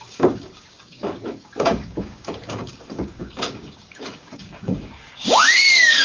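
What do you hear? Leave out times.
Scattered knocks and scuffs of people scrambling away.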